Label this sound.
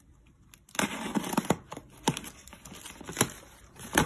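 cardboard box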